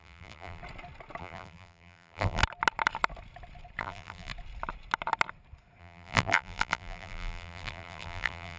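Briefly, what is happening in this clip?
Downhill mountain bike descending a rough dirt trail at speed: tyres rolling over dirt and rocks, wind rushing over the microphone, and frequent sharp knocks and clatter as the bike hits bumps.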